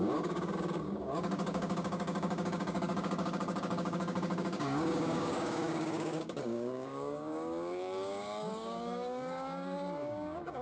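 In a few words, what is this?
motorcycle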